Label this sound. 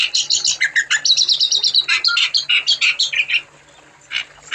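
songbird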